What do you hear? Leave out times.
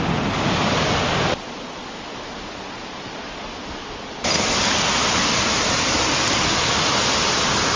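Steady rushing water of a mountain stream and waterfall, with no distinct events. Its level and tone change abruptly several times, jumping between quieter and louder stretches.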